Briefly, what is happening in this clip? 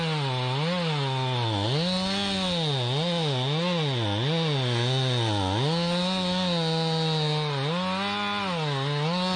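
Chainsaw cutting into a tree fern trunk.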